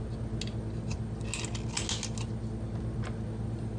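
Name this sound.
pistol magazine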